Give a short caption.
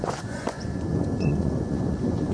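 Outdoor ambience fading in from silence.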